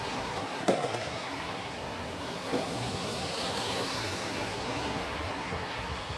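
Skateboard wheels rolling over paving slabs under a steady rushing noise of wind on the microphone, with a sharp knock from the board about a second in.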